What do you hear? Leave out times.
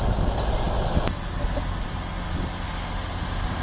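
Large tractor engines, among them a Fendt's, running steadily under load while working the field. The sound jumps abruptly several times where clips are cut together.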